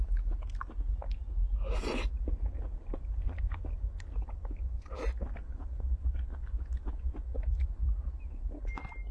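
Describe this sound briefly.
Close-miked eating sounds from a soft cream sponge cake taken with a spoon: wet chewing and lip smacks with many small mouth clicks.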